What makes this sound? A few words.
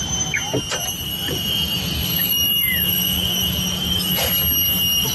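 insects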